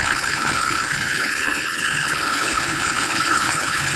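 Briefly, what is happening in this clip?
Angle grinder starting up and cutting into the thin metal outer casing of a water pump's electric motor: a loud, steady high grinding.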